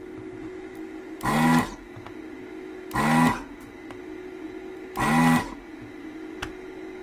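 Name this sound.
desoldering pump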